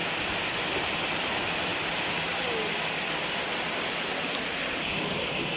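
Steady hissing outdoor background noise with a constant high-pitched tone running through it.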